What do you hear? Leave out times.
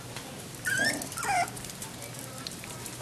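Dachshunds, an adult and month-old puppies, moving on a tile floor: scattered claw clicks and patter.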